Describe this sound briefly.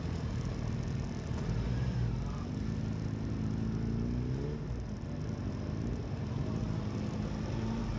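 Motorcycle engine running under a steady rush of wind and road noise.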